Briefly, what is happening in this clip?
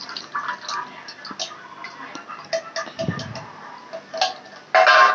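Small clicks and taps of a steel pot and a plastic strainer knocking against a metal kadhai as dark liquid is poured and strained into it.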